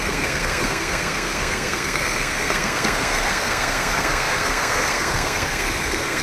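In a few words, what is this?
stream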